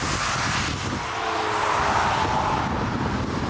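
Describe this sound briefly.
Gusty wind buffeting the microphone over the steady noise of a jet airliner's engines as it lands in a strong crosswind.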